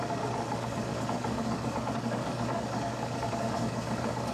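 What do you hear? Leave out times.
Wells Model 1200 horizontal band saw cutting a metal bar, running dry at slow blade speed with a low feed rate: a steady drive hum with the blade sawing continuously through the stock.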